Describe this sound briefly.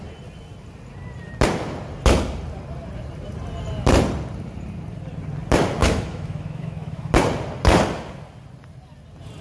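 Aerial fireworks fired from boxes on a street: about eleven loud bangs at uneven intervals, several coming in quick pairs, each with a short echoing tail. There is a short lull just before the last two bangs.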